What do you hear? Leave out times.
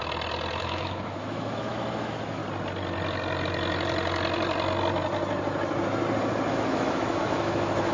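Diesel tractor engine running as it tows a heavily loaded sugarcane trolley, getting louder as it comes close and passes. The engine note dips and picks up again a few times.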